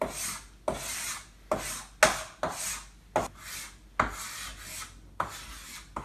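Chalk writing on a chalkboard: a series of scratchy strokes, about one and a half a second, each starting with a sharp tap of the chalk and trailing off in a scrape.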